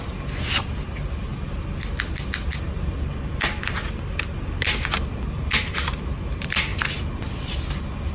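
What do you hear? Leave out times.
Scissors cutting through dot-grid notebook pages.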